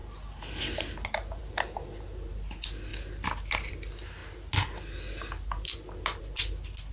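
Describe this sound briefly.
Close-up eating sounds: chewing cooked shrimp.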